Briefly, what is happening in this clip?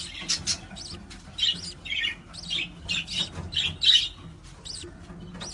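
Budgerigars chirping.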